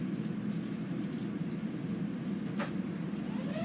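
Steady low rumble inside a moving Metro-North M7A electric commuter railcar. A brief falling squeal comes about three seconds in, and near the end a whine rises and then holds steady.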